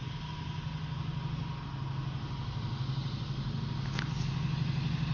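Class 70 diesel-electric freight locomotive's GE PowerHaul V16 engine drumming with a low steady note as it approaches at slow speed, growing gradually louder.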